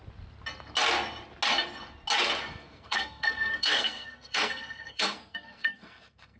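Hammer striking steel at the end plate of a prestressing bed for concrete fence posts: about nine sharp metal-on-metal blows, roughly one every two-thirds of a second, each with a short ring.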